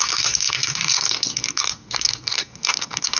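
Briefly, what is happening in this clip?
Small birds chirping in repeated quick trills throughout.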